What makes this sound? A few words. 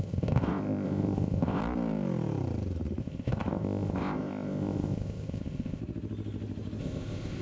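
motorcycle exhaust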